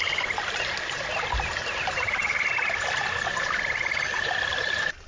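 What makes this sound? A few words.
pig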